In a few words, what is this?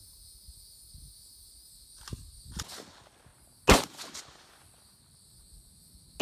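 gunshot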